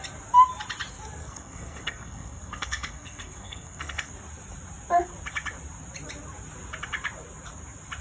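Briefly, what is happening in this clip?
Mynas chirping in short, repeated calls over a steady high-pitched hiss.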